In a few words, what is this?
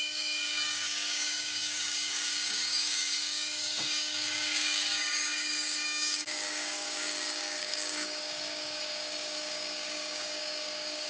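table saw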